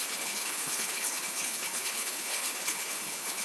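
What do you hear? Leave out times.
Steady machine noise of warehouse conveyor equipment.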